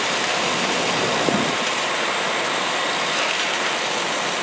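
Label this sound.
water spray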